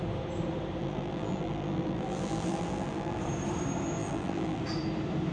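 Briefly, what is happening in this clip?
Docklands Light Railway train running, heard from inside the car: a steady hum and rail noise, with a motor whine that glides up and down in pitch as the train speeds up and slows.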